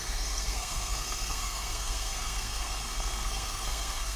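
Gas brazing torch flame hissing steadily as it heats a copper-to-aluminium pipe joint.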